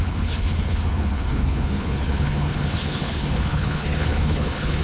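Steady low rumble with the faint, wavering whine of an FPV quadcopter's motors in flight, its pitch shifting as the throttle changes.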